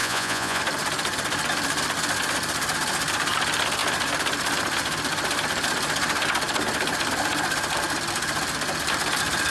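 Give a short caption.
Mobile soil screening plant running steadily: its diesel engine and vibrating screen decks, with soil and stones rattling over the mesh and conveyor.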